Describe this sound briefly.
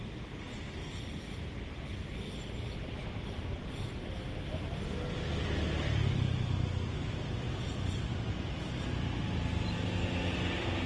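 Motorcycle riding slowly in street traffic, its engine and wind noise loud, with a few short high beeps.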